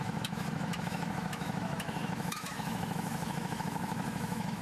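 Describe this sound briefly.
Steel spatula scraping and spreading an egg mixture on a hot iron pan, with a few sharp taps of metal on metal, over a steady low engine-like hum.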